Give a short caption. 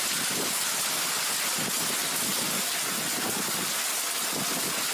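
Heavy storm rain pouring down in a steady loud hiss, with irregular low gusts of wind buffeting the microphone.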